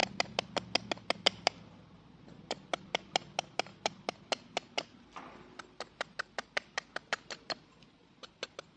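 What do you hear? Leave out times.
Cold Steel Trail Hawk tomahawk, held choked up at the head, making rapid light chops into a small stick resting on a stump.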